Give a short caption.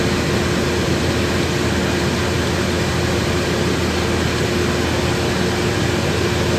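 Steady cabin noise inside a LiAZ 6213.21 articulated city bus standing in traffic: the engine running, with a constant even whine over a steady hiss.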